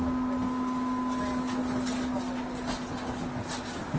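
Cabin sound of a standing trolleybus: a steady electrical hum that cuts off shortly before the end, with a few faint clicks.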